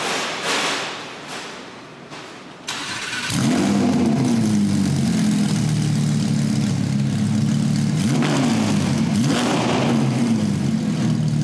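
Audi R8's V10 engine starting up about three seconds in with a sudden loud catch, then settling into a steady high idle, its pitch dipping and rising twice later on.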